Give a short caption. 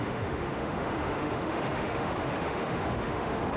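Surf washing and waves breaking, with wind buffeting the microphone.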